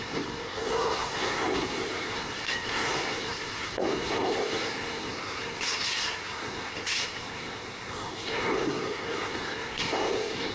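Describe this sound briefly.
Beef tripe frying in oil in a kazan, sizzling steadily while it is stirred.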